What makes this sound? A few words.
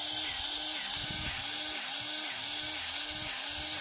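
grease gun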